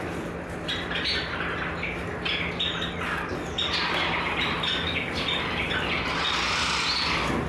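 A flock of Java sparrows calling with many short, sharp chip notes in quick succession. Near the end a louder rushing noise lasts about a second and a half.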